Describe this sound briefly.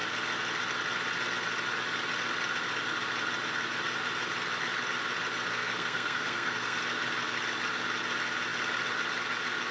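Metal lathe running steadily with a parting blade feeding into a spinning half-inch bar to part off a small model-engine piston. The sound is an even machine hum with a steady high tone.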